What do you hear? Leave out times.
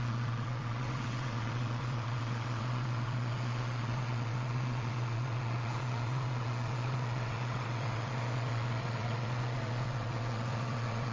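Farm-stock diesel tractor pulling a weight-transfer sled under full load, its engine running at a steady high speed.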